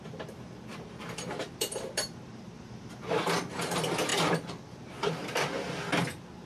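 Irregular clinks, knocks and clattering of small metal parts and hand tools being handled and sorted through, with the loudest clatters about 3.5 and 5.5 seconds in.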